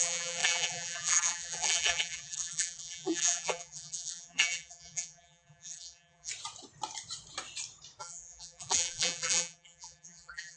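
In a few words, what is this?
chopsticks on bowl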